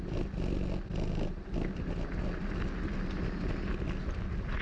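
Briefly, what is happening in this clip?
Mountain bike ridden down a rough trail.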